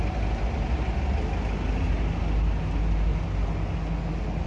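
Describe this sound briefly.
Steady low rumble of city road traffic.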